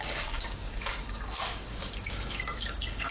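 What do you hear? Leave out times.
Ammonia cleaning solution dripping and splashing as a Mercedes M113 V8 piston and its parts are lifted out of a plastic cup.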